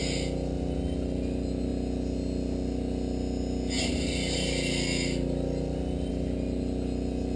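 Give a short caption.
Wood-Mizer bandsaw blade sharpener running with a steady motor hum.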